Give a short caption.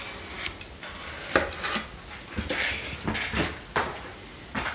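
Drywall knife scraping joint compound along a metal outside corner bead: faint.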